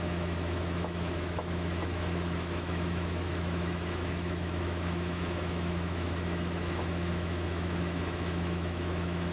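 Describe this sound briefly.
Large Hata Iron Works sawmill band saw running steadily while its blade cuts lengthwise through a big log. It makes a loud, even machine drone with a deep hum.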